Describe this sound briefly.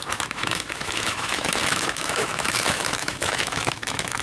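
Clear plastic cellophane packaging crinkling as it is handled, with many quick, irregular crackles.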